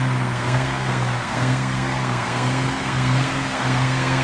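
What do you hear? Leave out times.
Early-1990s Dodge Ram pickup doing a burnout.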